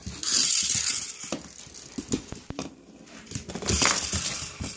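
Rustling and rubbing right against a phone's microphone, in two bursts about a second long with a few light knocks between them.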